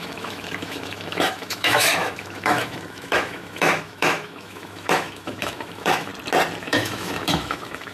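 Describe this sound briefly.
A metal ladle stirs and scrapes chicken keema in a stainless-steel pot.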